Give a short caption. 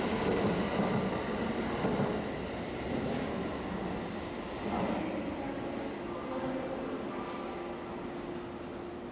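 JR West 683 series 4000-subseries limited express electric train pulling away from the platform.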